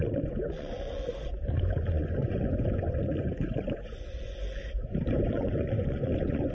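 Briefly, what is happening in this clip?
Scuba diver breathing through a regulator underwater.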